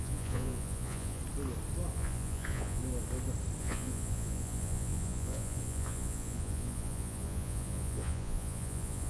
Vinarje, Maribor, Slovenia - corners for one minute
one minute for this corner: Vinarje